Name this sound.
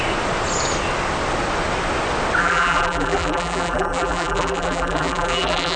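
birds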